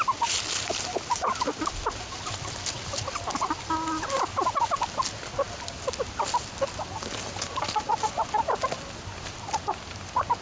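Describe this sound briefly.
A mixed flock of young Asil and Liege fighter chickens clucking, with many short calls overlapping one another throughout.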